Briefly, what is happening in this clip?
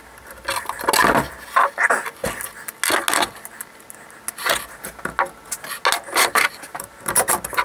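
Nuts being run onto the through-bolts of a Doerr electric motor's end bell and the reassembled motor being handled.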